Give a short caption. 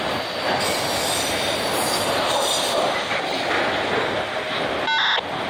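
Freight train of autorack and gondola cars rolling past, a steady noise of wheels on rail with faint high squeals.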